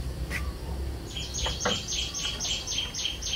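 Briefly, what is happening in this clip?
Small birds calling.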